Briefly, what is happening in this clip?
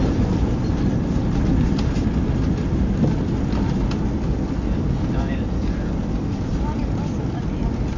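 Cabin noise of a Boeing 757-200 on final approach: a steady low rumble of engines and airflow.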